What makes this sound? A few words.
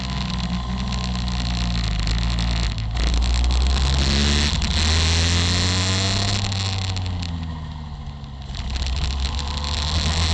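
kart engine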